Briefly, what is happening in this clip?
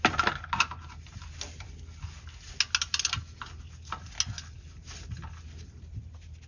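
Socket and ratchet clinking and scraping against metal while an oil filter housing bolt is threaded in and tightened.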